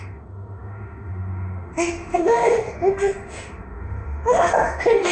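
A toddler babbling and laughing: a few short, high-pitched vocal sounds starting about two seconds in, the loudest near the end.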